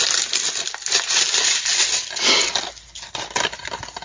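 Plastic wrap crinkling and tearing as it is pulled off a DVD case, a dense run of crackles that thins to scattered clicks about three seconds in.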